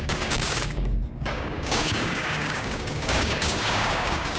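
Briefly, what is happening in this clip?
Heavy gunfire: overlapping automatic-rifle bursts and single shots.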